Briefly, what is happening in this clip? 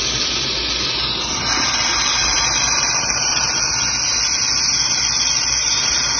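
Gas torch flame hissing steadily as it heats a carbide tip being brazed onto a circular saw blade tooth.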